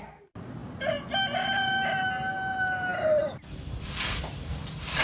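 A rooster crows once, a long held call that drops in pitch at the end. Then a broom scratches across the dirt ground in strokes about a second apart.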